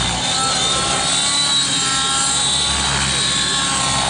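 Nitro glow engine and rotors of a radio-controlled model helicopter running hard at high revs, a steady high-pitched whine whose pitch rises and falls slightly as the helicopter is thrown through low aerobatic manoeuvres.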